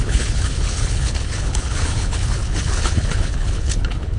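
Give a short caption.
Heavy rain pattering on plastic sheeting: a steady, dense patter of many small drop strikes over a low rumble.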